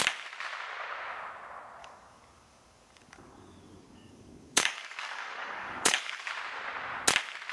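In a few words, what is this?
rifle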